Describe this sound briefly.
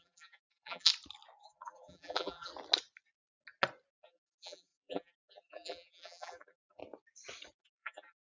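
Close-miked chewing of a chicken curry meal.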